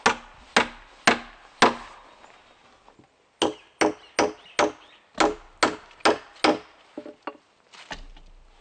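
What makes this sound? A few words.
hammer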